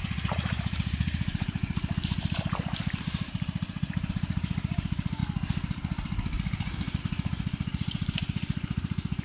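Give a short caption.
A small engine running steadily, with water trickling and splashing over it.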